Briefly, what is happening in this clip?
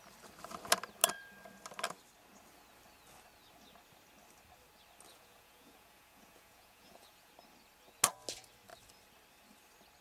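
Weihrauch HW100 PCP air rifle with sharp cracks and clicks.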